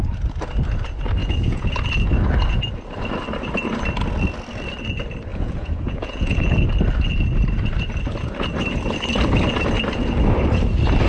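Mountain bike descending a rocky gravel trail: tyres crunching and rattling over loose stones and rock, the frame and parts knocking, with a steady high buzz running through it.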